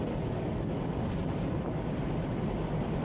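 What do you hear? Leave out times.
Steady road and engine noise of a car cruising on a motorway, heard from inside the cabin: a constant low rumble of tyres on asphalt with wind noise.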